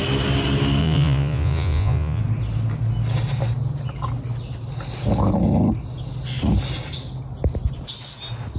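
Dog sounds: a low, steady growl at the start that fades after a couple of seconds, then a short loud bark about five and a half seconds in and a smaller one a second later. A sharp knock comes near the end.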